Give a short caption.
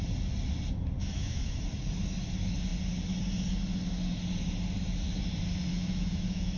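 Compressed air hissing through an Avalon Beyond Nova spray gun as clear coat is sprayed onto a car panel, over the steady hum of the spray booth's fans.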